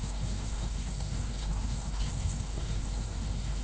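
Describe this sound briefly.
Breadcrumb-coated egg kababs deep-frying in hot oil on low heat.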